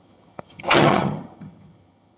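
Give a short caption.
A driver striking a golf ball off a tee.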